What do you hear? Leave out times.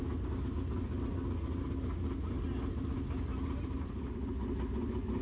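A dirt late model's crate V8 idling steadily with its hood open while the crew works over the engine. It has been running rough, and the cause turns out to be a loose spark plug that came out with its plug wire.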